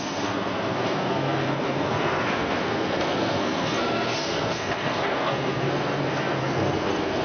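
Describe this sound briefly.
FK-610BL semi-automatic finger joint machine running: a dense, steady mechanical clatter and rattle.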